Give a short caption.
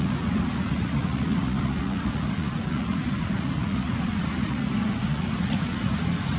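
Steady low rumble of road traffic.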